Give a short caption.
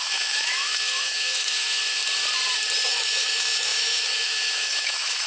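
MIG welder arc crackling steadily as it welds a joint on a mild steel exhaust pipe.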